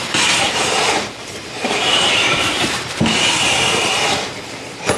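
A metal bench plane taking three smooth, even strokes along a hardwood board, each a hissing slice of about a second, with a knock as the plane is set back about three seconds in. A well-supported blade cutting cleanly without chatter.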